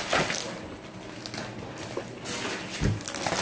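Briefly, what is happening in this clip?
A thin clear plastic bag crinkling and rustling, with foam packing pieces rubbing, as an external DVD drive is unpacked by hand. The crackles come in irregular bursts.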